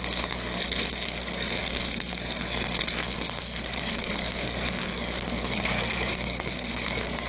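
Stick-welding arc of a 3/16-inch downhill electrode laying the cap pass on a steel pipe-to-flange joint: a steady crackling sizzle, with a low hum underneath.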